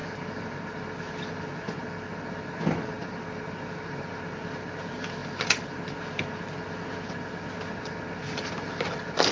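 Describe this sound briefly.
Steady room hum with a few brief knocks and handling sounds.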